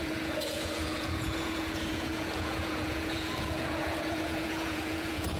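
Indoor basketball court during play: sneakers squeaking on the hardwood floor from about half a second in, over a steady mechanical hum.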